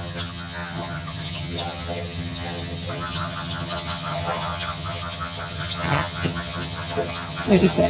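Pabda fish shallow-frying in hot oil in a kadai, a steady sizzle with fine crackles, as pieces are laid into the pan at the start. A person's voice comes in briefly near the end, the loudest sound.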